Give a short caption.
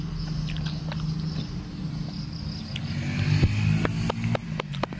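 Steady low hum of a motor vehicle engine running close by, its pitch rising slowly.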